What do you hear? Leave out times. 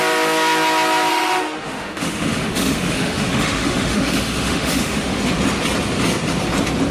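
Diesel freight train passing close by.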